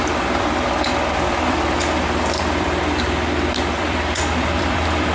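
Steady low hum with about six short, sharp clicks at irregular intervals.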